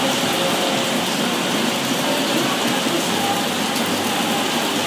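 Heavy rain falling steadily, an even hiss of drops on the garden and patio.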